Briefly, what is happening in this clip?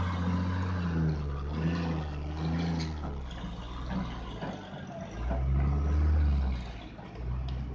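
Heavily loaded truck's diesel engine revving hard as it labours through deep, sucking mud while an excavator pushes it from behind.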